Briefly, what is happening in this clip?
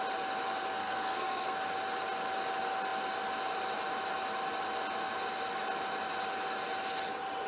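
Metal lathe running with a steady gear whine while the tool takes a heavy roughing cut in mild steel, the hot cut throwing blue chips.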